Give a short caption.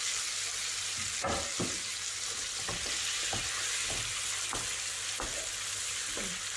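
Chopped tomatoes and sliced green chillies sizzling in butter and oil in a frying pan on a high flame, while a wooden spatula stirs them and knocks against the pan many times.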